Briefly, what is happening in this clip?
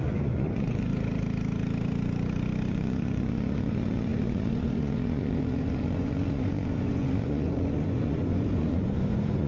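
Margay Ignite K3 kart engine running hard under load.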